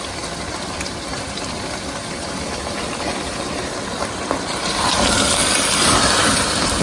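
Strained red chile sauce pouring into a hot pan of frying pork buche and chorizo, bubbling and sputtering steadily. About four and a half seconds in, a spatula starts stirring the wet meat and the sound grows louder.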